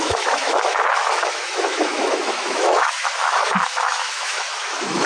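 Water splashing and trickling over a steady hiss, swelling louder in uneven gusts a few times.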